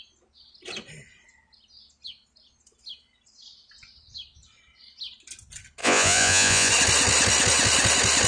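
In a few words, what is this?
lawn mower starter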